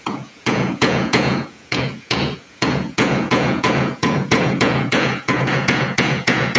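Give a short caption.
Hammer striking a notched 3x3 cm square hollow steel tube to fold it into a 45-degree corner.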